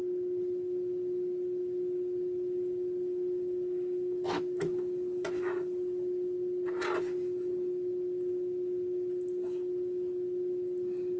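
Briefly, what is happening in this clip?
A steady hum on one constant tone.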